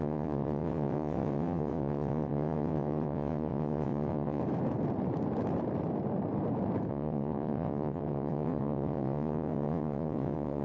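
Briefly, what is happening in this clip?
Steady rushing noise of a vehicle driving along a highway: tyre and wind noise with no distinct events.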